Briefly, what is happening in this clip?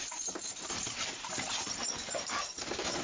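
Dogs ripping and chewing a cardboard box, with continuous tearing, crunching and scuffling, mixed with dog growls and barks.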